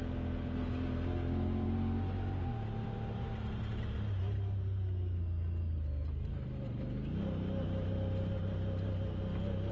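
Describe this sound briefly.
Off-road vehicle's engine running while driving over sand trails.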